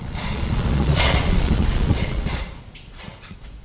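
Handling noise as a heavy power cable is tied up against wire mesh screen: a scraping, rumbling rub that swells about a second in and dies away by about three seconds.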